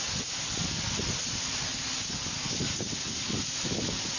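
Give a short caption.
Compressed-air gravity-feed paint spray gun spraying car paint.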